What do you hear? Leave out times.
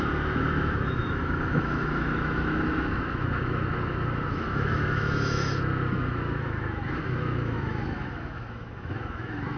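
Motorcycle engine running while being ridden on a wet road.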